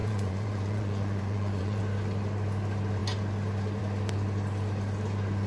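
Steady low electric hum of a running oven, with a few light clicks of a fork against a roasting tray of chicken pieces.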